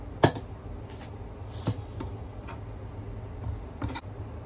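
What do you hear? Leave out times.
Food-prep handling sounds: scattered sharp knocks and clicks of a knife and ingredients set down on a wooden counter and a plastic cutting board, over a steady low hum.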